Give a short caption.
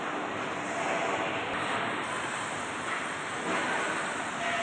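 Oxy-fuel gas cutting torch hissing steadily as its cutting jet burns through a thick iron billet, blowing out molten slag and sparks.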